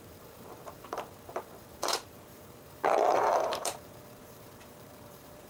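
Small toy bowling ball rolling across a wooden floor and knocking into small wooden pins: a few light wooden clicks, then a louder rolling clatter lasting under a second that ends in a sharp knock.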